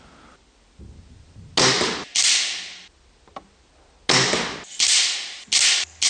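Weihrauch HW77 K underlever spring-piston air rifle firing without a moderator: a run of about six sharp reports over four or five seconds, each cracking out and dying away quickly.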